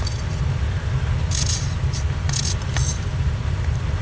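Small craft pieces being handled on a work surface: a few brief, faint rustles and clicks over a steady low hum.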